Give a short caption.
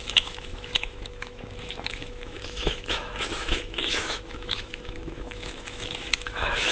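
Close-miked mouth sounds of a person biting and chewing braised, glazed pork ribs off the bone: wet smacking and crunching with many small clicks.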